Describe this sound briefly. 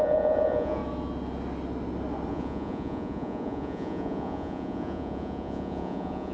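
A steady low hum from a train standing at a platform.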